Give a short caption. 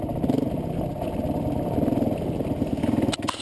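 Honda CRF450X's single-cylinder four-stroke engine running on a dirt bike, its pitch rising and falling as the throttle is worked on and off over rough ground.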